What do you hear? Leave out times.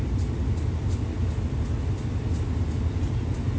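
Diesel train standing with its engine idling.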